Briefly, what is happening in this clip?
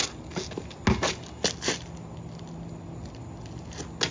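Basketball dribbled on a concrete driveway.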